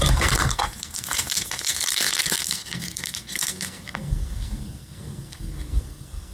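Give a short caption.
Foil trading-card booster pack wrapper crinkling and tearing as it is handled and ripped open by hand, in repeated bursts of crackling.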